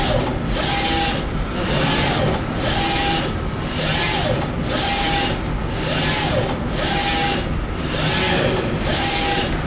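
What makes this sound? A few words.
printer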